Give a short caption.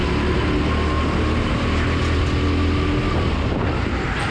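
Honda GX270 single-cylinder four-stroke engine of a Rimo EVO6 kart at race pace, heard onboard: a loud, steady engine note whose pitch drops in the corners and climbs again on the straights, several times over.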